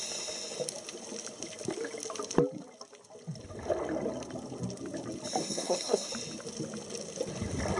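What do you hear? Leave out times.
Scuba diver breathing through a regulator underwater.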